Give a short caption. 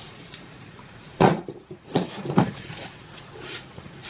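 Scattered metallic clicks, knocks and a short scrape from a small screwdriver and the aluminium Mac mini chassis being handled while the corner screw holding the power supply is taken out.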